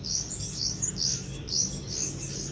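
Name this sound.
baby birds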